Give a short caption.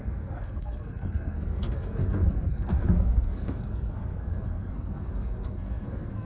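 Steady low rumble of engine and road noise heard from inside a car moving slowly through city traffic.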